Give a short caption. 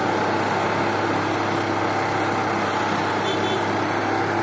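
Railway track tamping machine working: its diesel engine runs with a steady hum under a loud hiss of machinery.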